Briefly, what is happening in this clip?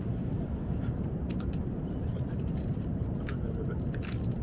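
Steady low rumble of a jet airliner's cabin in flight, with a few light clicks and taps from handling at the meal tray.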